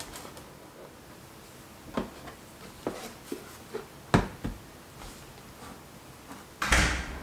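Hard plastic clicks and knocks as a white plastic face-towel dispenser box is handled, refilled and set down on a stone countertop: a scattering of separate taps, the sharpest about four seconds in. A longer, louder rustling noise follows near the end.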